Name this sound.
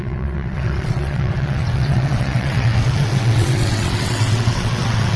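diesel locomotive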